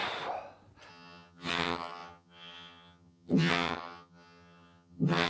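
A man breathing hard through a set of dumbbell curls. There are four forceful exhales, one about every second and a half to two seconds, with quieter breaths between them. The last two exhales carry a short grunt that drops in pitch.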